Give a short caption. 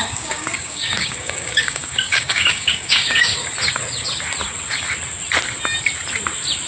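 Rural field ambience.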